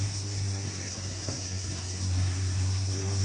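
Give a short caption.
Insects chirring in a steady high-pitched buzz, over a low steady hum.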